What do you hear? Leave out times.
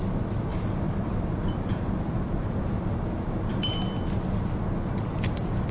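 Glass dropper bottles, droppers and a small glass beaker being handled: scattered faint clicks and taps.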